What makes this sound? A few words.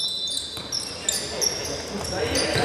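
referee whistle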